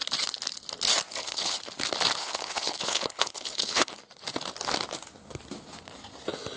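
Foil wrapper of an Upper Deck trading card pack crinkling and tearing as it is ripped open, dense for about four seconds, then fainter rustling as the cards are pulled out.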